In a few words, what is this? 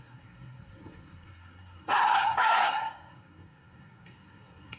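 dog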